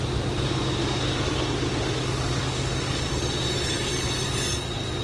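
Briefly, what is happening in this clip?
Freight train cars rolling past, with a steady loud rumble of wheels on rail and high-pitched wheel squeal from the curving mountain track.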